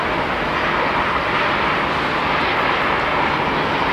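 Twin turbofan engines of a Boeing 767-300ER taxiing at low power: a steady, even rush of jet noise.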